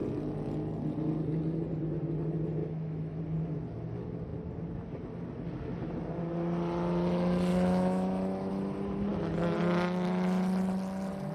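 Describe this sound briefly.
Chevrolet Opala race cars passing on the circuit, their engines accelerating hard. The pitch climbs and drops back over and over as the cars shift up through the gears, one car after another.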